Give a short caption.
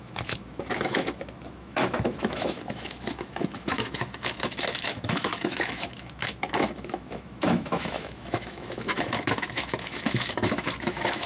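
Plastic shrink-wrap being torn off and crinkled, and cardboard trading-card boxes being opened, with sealed foil card packs handled and stacked: irregular crackles, rustles and sharp snaps.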